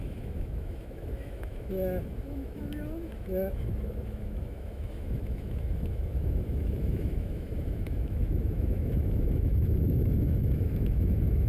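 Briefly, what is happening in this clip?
Wind rumbling over the microphone of a camera on a moving bicycle.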